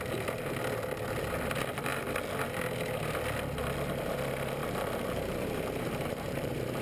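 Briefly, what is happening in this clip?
Mini sprint race car's engine running, heard up close from an on-board camera as a loud, steady drone with no big rises or drops in pitch.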